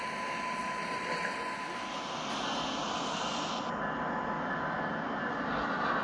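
Steady engine rumble with a rushing noise; the higher hiss drops away about three and a half seconds in.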